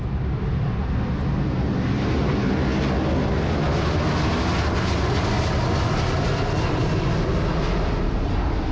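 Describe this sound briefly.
Jet aircraft engines at takeoff power: a loud, continuous jet noise with slowly sweeping rising and falling tones as the aircraft climbs away.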